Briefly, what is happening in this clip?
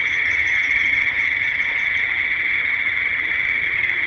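Cicada chorus: a steady, unbroken high-pitched drone, with a few faint short calls from other animals beneath it.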